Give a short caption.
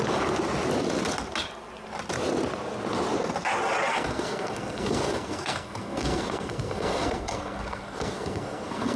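Skateboards riding a backyard mini ramp: wheels rolling across the ramp surface, with repeated sharp clacks and knocks as trucks and boards hit the coping and the ramp.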